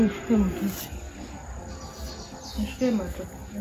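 A person's voice: a few short, low-pitched syllables at the start and again about three seconds in, the words not made out.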